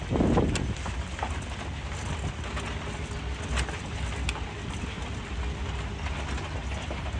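Wind buffeting the microphone: a loud, steady low rumble, with a stronger gust just after the start.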